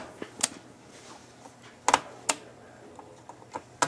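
A handful of sharp plastic clicks and taps from a laptop keyboard being pried at its top latch with a small flathead screwdriver and pressed back into place. There are about five clicks, irregularly spaced, two of them close together about two seconds in.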